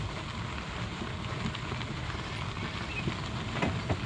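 Wheels of a mobility chair rolling along a dirt and fine-gravel trail: a steady crackle of grit under the tyres, with a low rumble beneath.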